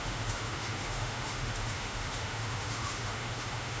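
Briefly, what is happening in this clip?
Steady rain falling on tree foliage, a continuous hiss of rain with a dense patter of individual drops.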